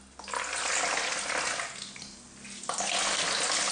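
Water streaming and splashing into a plastic bowl as a dish towel full of soaked, pureed newspaper is squeezed by hand, pressing the water out of the paper pulp. It comes in two spells, starting about half a second in and again near three seconds in.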